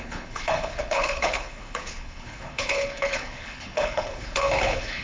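Plastic cups being set down on a tabletop game board in quick turns: about ten light, irregular clacks, each with a brief ring.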